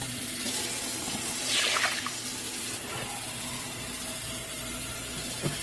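Water running steadily into a plastic mixing bowl of uncooked rice, filling it for cooking.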